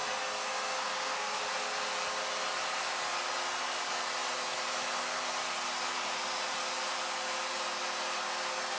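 Arena goal horn sounding one long steady note over a cheering crowd, signalling a home-team goal; the horn cuts off near the end.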